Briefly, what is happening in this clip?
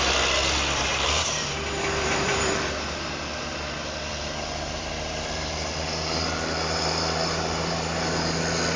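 Heavy diesel farm machinery at work in a maize silage harvest, the engine running steadily under a broad rushing noise.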